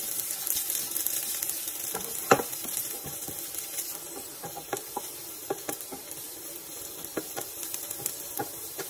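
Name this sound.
frying garlic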